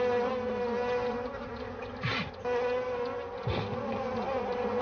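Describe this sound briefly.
African honeybees buzzing in a steady hum.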